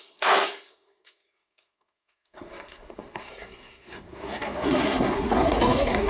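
Two .45 ACP handgun shots fired into a door, about half a second apart, each dying away quickly. From about two and a half seconds in comes rustling and bumping as the door is handled.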